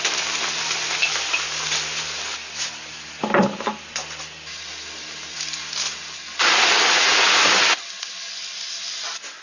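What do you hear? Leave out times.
Straw burning in the firebox of a traditional brick stove, crackling and hissing over a low steady hum.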